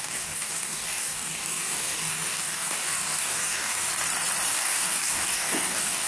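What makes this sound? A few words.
frying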